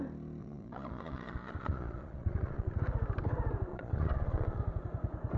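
Motorcycle engine running at low revs, a rapid even beat that starts about half a second in and grows louder about two seconds in.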